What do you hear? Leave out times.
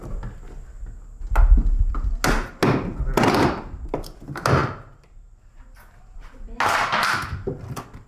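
Plastic interior trim panel of a Nissan Leaf's rear hatch being pulled and worked free by hand.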